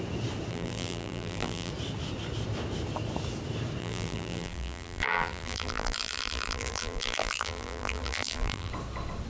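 A metal quart can of Minwax Helmsman spar urethane is set down on a wooden bench with one sharp knock, then its lid is worked open with a screwdriver: a quick run of metallic clicks and clanks, with the can ringing under them. Before that there are only a few faint ticks and a faint steady high tone.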